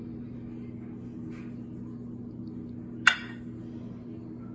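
A metal spoon clinks once, sharply, against a small glass bowl of ranch dressing about three seconds in, over a steady low electrical hum.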